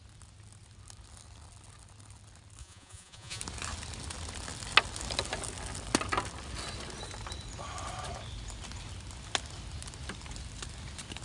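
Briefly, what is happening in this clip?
Small fire of quick tinder and thin twigs burning, with scattered sharp snaps and clicks as twigs are laid on and catch.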